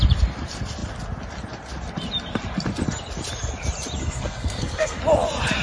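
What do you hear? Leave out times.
Horse cantering on grass, its hoofbeats thudding on the turf.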